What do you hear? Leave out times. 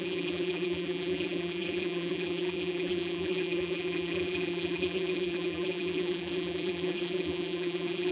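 DeWalt shop vacuum running steadily, with a constant motor hum over the rush of air.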